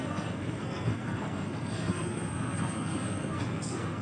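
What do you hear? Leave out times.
Steady low rumble and hum of a bus engine idling while the bus stands at a stop, heard from inside the cabin, with indistinct voices in the background.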